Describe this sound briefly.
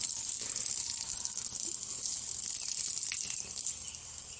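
Root beer poured from a can over a marshmallow on a stick, splashing and dripping onto the gravel below.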